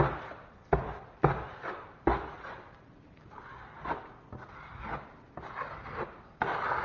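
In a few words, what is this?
drywall knife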